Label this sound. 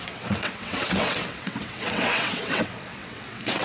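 wooden boards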